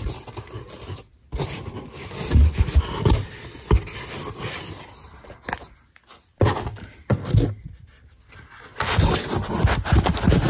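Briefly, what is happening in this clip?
Handling noises from unpacking: irregular scraping and rustling with many sharp knocks, in stretches broken by short pauses.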